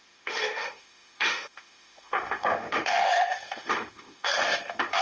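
A steel knife scraping across a wooden cutting board, pushing squares of raw dough onto a steel plate: a few short scrapes at first, then a denser run of scraping and light clatter through the second half.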